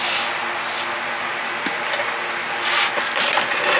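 A board carrying a wet painted canvas scraping and knocking as it is turned on the work table, in a short run of clicks and scrapes about three seconds in, over a steady background hiss.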